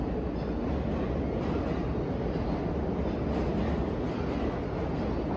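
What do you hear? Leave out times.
New York City subway train running through the station.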